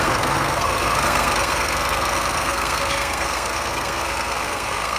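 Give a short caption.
A bus's rear-mounted diesel engine idling steadily.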